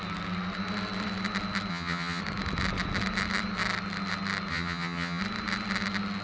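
Quadcopter's electric motors and propellers humming steadily, heard through a camera mounted on the craft. From about one and a half seconds in until near the end, a rapid crackling ticking rides over the hum.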